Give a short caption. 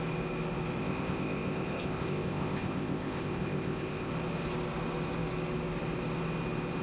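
Sawmill machinery running steadily, a loud even drone with a fixed hum, while the hydraulic chain log turner works the squared white pine log on the deck.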